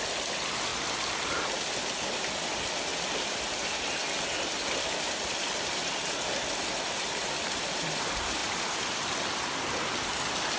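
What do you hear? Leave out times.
Manoa Falls, a tall, thin waterfall, splashing steadily into its rock pool: an even, unbroken rushing hiss.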